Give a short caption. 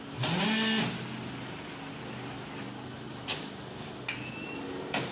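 Automatic pallet strapping machine for PET (plastic-steel) strap working through its cycle.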